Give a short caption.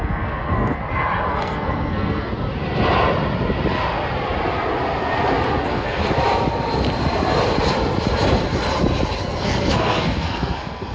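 Airbus A319's IAE V2500 turbofan engines passing low overhead on final approach.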